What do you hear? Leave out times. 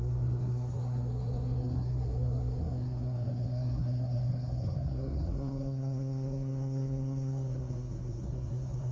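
Light aircraft's piston engine and propeller at full takeoff power, heard inside the cabin as a loud, steady drone through the takeoff roll and climb-out.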